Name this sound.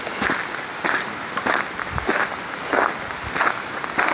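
footsteps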